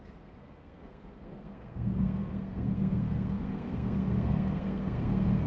Sec., Zhangmei Rd., Changhua City - underground tunnel
underground tunnel, The train runs through, Traffic sound
Zoom H2n MS+XY
Changhua County, Taiwan, February 2017